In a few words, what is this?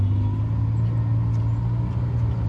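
car engine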